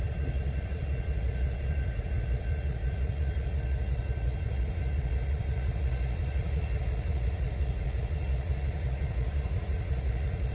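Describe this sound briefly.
BNSF GP60M-3 diesel locomotive running steadily, a low rumble with a faint steady hum over it.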